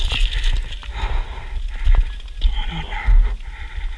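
Low rumble of wind or handling noise on an action-camera microphone, with faint chatter from a group of stopped mountain bikers and two sharp knocks, about two seconds in and near the end.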